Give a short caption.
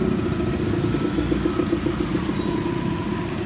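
A motorcycle engine running steadily as the bike rides along a wet street.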